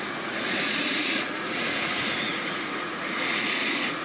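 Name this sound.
breathing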